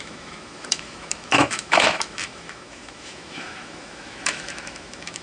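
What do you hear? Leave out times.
Scattered light clicks and taps of small phone parts and metal tweezers against the opened phone's frame and board during reassembly.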